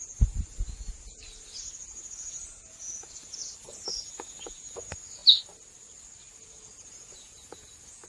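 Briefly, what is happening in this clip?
Steady high insect buzz with scattered short bird chirps and calls.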